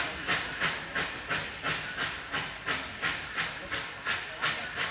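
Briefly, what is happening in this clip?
2-8-0 steam locomotive working hard out of sight.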